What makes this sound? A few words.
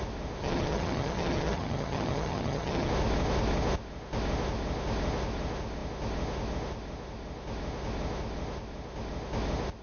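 noise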